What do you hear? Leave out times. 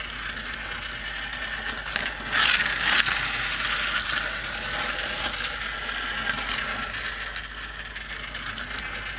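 Battery-powered toy racing track running, its small cars carried round by a whirring, clicking gear mechanism.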